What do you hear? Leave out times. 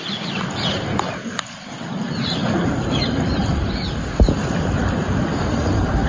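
Outdoor ambience by a small river: scattered light clicks and faint, short, high bird chirps.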